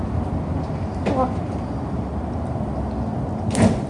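Refrigerator door pulled open, a sharp sound near the end, over steady low kitchen room noise, with a short voice sound a little over a second in.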